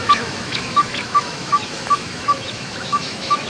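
Tropical forest ambience: a short, single-pitched call note repeated steadily about two and a half times a second, with scattered higher bird chirps over a faint hiss.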